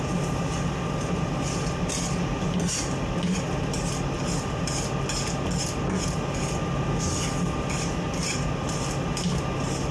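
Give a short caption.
Wire whisk scraping and clinking against a metal pan, stirring a thick browned-flour asida mixture as hot water is worked in a little at a time, with a few louder knocks against the pan. A steady low hum runs underneath.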